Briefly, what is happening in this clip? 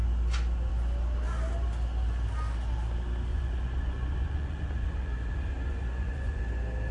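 Running sound inside a Hankyu 9000 series electric train: a steady low rumble of wheels on rail.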